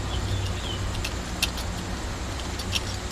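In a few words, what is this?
vehicle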